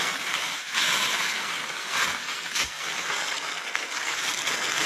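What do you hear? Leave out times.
Dry fallen leaves crackling and rustling as armfuls are scooped up and packed into a woven bamboo basket.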